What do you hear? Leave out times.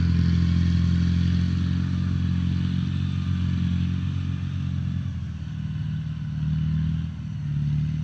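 Diesel engine of a rice combine harvester, heavily loaded with sacks of rice, idling.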